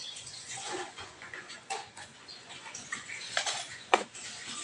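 Scattered light clicks and taps, with soft rustling, from things being handled on a tiled kitchen counter. The sharpest click comes about two seconds in and another just after four seconds.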